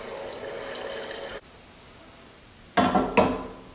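Kitchen tap running a thin stream of water into a metal saucepan, a steady hiss that stops abruptly about one and a half seconds in. Near the end come two loud clanks of the metal pan being set down on a gas hob's grate.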